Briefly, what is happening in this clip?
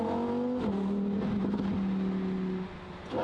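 Lamborghini engine pulling hard under acceleration.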